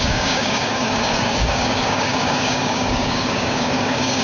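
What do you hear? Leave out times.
Gas-turbine engines of an M1 Abrams tank and an LCAC hovercraft running: a steady whine holding one pitch.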